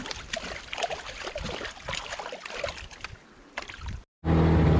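Shallow river water splashing and sloshing with small knocks as a fish landing net is worked by hand in the water. After an abrupt cut near the end, a boat's outboard motor running steadily, louder than the splashing.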